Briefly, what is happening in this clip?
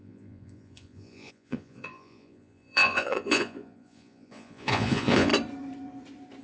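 Metal spoon clinking and scraping in a ceramic casserole dish as baked navy beans are stirred, with scattered sharper clanks of cookware, loudest a few times through, over a faint steady hum.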